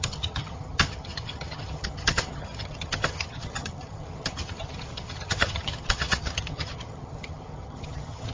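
Computer keyboard typing: irregular runs of quick, faint key clicks with short pauses between them.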